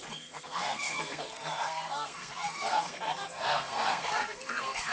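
A flock of domestic geese, Chinese and African geese together, honking repeatedly in many short, overlapping calls.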